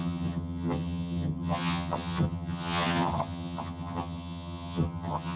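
2012 Dodge Journey's power window motor running the door glass, with several sharp clicks in between. It is being worked from a newly replaced door window switch, which works.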